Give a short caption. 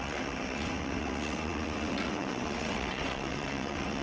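Steady rushing hum of a bakery bread oven's gas burner, with a few faint knocks.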